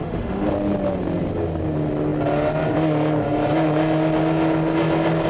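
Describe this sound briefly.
Mazda Miata race car's four-cylinder engine under hard racing load, heard from inside the cabin. Its pitch climbs slowly.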